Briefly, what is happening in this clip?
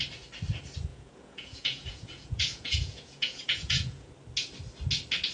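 Chalk writing on a blackboard: faint, irregular short scratchy strokes and taps as letters are written.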